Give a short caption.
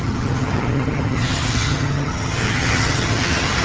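Steady drone of running factory machinery.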